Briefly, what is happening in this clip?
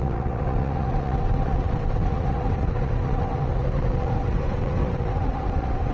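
Motorcycle engine.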